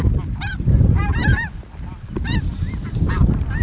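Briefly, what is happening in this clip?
A large flock of snow geese calling overhead: a dense, continuous chorus of many overlapping high, yelping honks.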